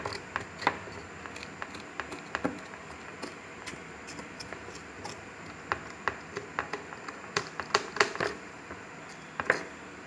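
A knife scraping hair off a scalded goat leg over a plastic tray: a run of short, irregular scrapes and clicks, with a denser cluster about two-thirds of the way through. The hair has been loosened in hot water so it scrapes off easily.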